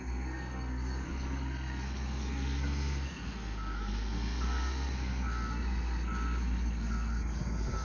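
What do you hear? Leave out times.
Komatsu WA500 wheel loader's diesel engine running under load, revving up and down repeatedly as the machine manoeuvres and lifts its bucket.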